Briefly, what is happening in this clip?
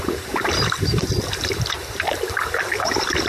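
Kayak paddling.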